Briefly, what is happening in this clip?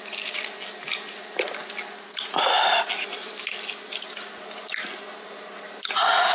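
A person chewing spicy stir-fried pork cartilage close to the microphone: irregular crunchy clicks as the gristle is bitten.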